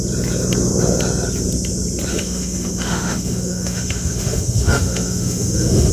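Footsteps on a hard paved path, scattered short clicks, over a steady low rumble of wind on the microphone and a steady high-pitched insect drone.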